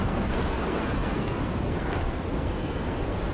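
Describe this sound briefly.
Wind buffeting the camera microphone on a mountain bike ridden fast around an asphalt pump track, with the tyres rolling on the asphalt and a few light clicks and rattles from the bike.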